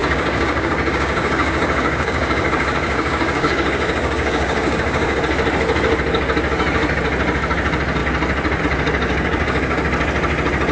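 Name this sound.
boat engine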